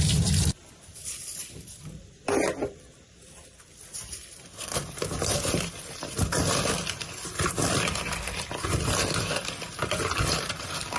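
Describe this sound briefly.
Kitchen tap running onto cut limes and lemons in a stainless-steel colander.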